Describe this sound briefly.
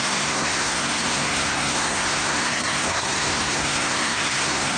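Kūya Falls, a waterfall pouring onto rocks, heard from close below as a steady rushing hiss of falling water.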